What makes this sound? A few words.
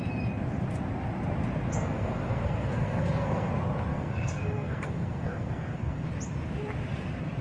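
bird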